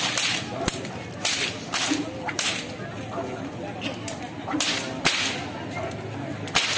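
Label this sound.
whip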